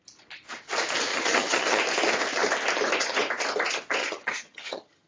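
Small audience applauding: a few scattered claps, then about three seconds of steady clapping that thins out to single claps near the end.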